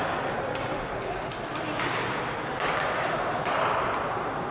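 Ice hockey play in an arena: a few sharp clacks of sticks on the puck and the boards, the loudest about three seconds in, over steady spectator chatter.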